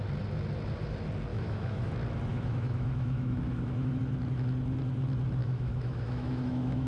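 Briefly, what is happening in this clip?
Arctic Cat snowmobile engine running while riding.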